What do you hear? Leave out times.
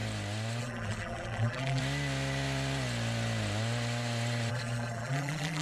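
Chainsaw on an Alaskan-style chainsaw mill idling with a rapid, even putter.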